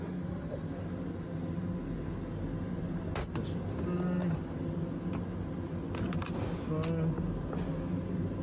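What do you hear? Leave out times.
Sharp clicks and knocks from a Renault Trafic rear door lock and its metal linkage rods as they are handled and worked into the door.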